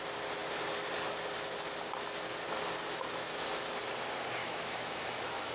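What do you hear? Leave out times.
Insect trilling outdoors.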